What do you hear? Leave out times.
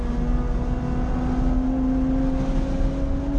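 Porsche 911 Carrera 2 (997) flat-six engine at full throttle, heard from inside the cabin.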